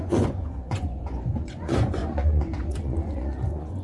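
Two sharp knocks right at the start and another about two seconds in, with small clicks from hands working through fish and rice, over a low steady hum.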